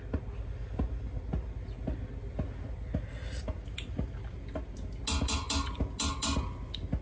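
A person tasting pickling brine from a spoon: a short slurp, then a quick run of sharp lip and tongue smacks about two seconds later.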